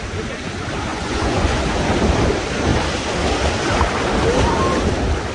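Sea waves washing onto the beach in a steady wash of surf, with some wind rumbling on the microphone.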